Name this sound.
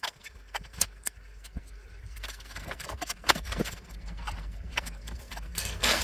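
packaging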